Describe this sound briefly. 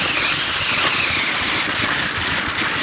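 Steady rush of wind and tyre noise from a vehicle driving along a highway.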